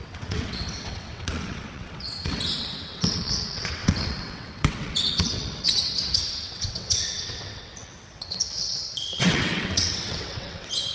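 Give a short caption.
Basketball bouncing on a hardwood gym floor as it is dribbled, with sneakers squeaking and players' footsteps thudding in between.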